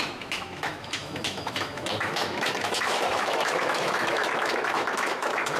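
Small crowd clapping by hand, scattered claps at first that thicken into steady applause about two and a half seconds in.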